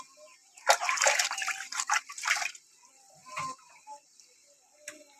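Hands washing raw chicken pieces in a metal bucket of water: water sloshing and splashing, loudest for about two seconds starting a little over half a second in, then a single knock and a few drips.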